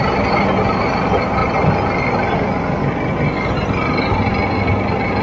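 Electric wood-turning lathe running steadily with an even hum while turning a wooden bed leg.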